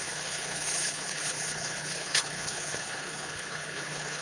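Utility knife slitting the tape on a cardboard carton, with a sharp click about two seconds in, over a steady background hum.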